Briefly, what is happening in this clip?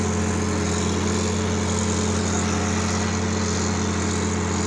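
John Deere 4620 tractor's six-cylinder diesel engine running steadily under load while pulling a soil finisher, a continuous low drone.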